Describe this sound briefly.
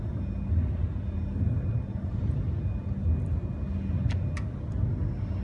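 Steady low rumble, with a few faint light clicks of a screwdriver working on the breaker's terminal screws.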